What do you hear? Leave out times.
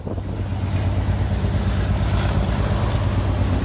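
A train of ex-First Great Western HST Mark 3 coaches passing at close range.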